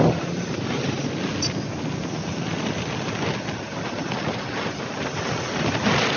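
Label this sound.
motorcycle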